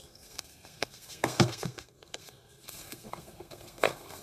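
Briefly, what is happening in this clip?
A knife slitting the tape on a cardboard mailer box, with irregular scrapes, crinkling and knocks as the cardboard and packaging are handled.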